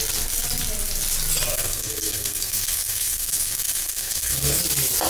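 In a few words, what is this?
frying food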